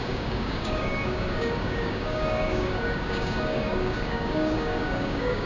Gare de Flandres, Lille, Francja - (411) BI Railway station
Binaural recording of a Gare de Flandres on Sunday morning. Ultimate readymade - Duchamp would be proud.
Sony PCM-D100, Soundman OKM
Hauts-de-France, France métropolitaine, France, 18 November 2018, 12:00